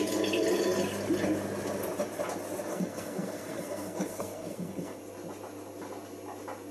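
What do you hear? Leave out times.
Siemens IQ1430 front-loading washing machine washing a full load: the drum tumbles the laundry with water sloshing over a steady motor hum.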